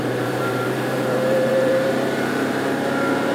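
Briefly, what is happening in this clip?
Car engine running steadily as heard from inside the cabin, pulling the car up a steep hill road, with tyre and road noise.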